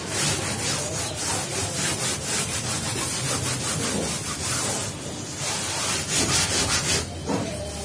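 Blackboard duster wiping chalk off a chalkboard: a steady run of rubbing, back-and-forth strokes, with a couple of brief pauses in the second half.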